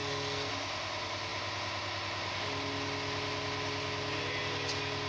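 Fire engine's aerial ladder truck engine running steadily at a constant speed, a low pulsing hum. A pair of higher steady tones drops out about a second in and comes back near three seconds.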